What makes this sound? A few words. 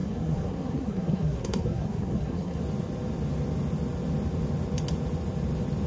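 keyboard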